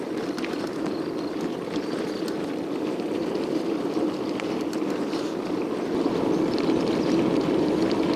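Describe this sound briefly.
Steady wind and road rumble from riding a bicycle.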